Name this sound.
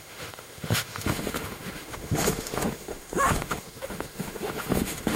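shoes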